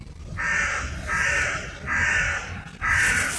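A crow cawing four times in a row: harsh calls of about half a second each, roughly evenly spaced.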